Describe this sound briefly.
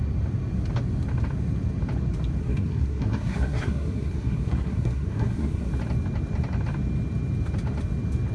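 Cabin noise of an Airbus A340-600 landing, heard from a seat over the wing. A steady deep rumble of engines and airflow on short final carries scattered light rattles.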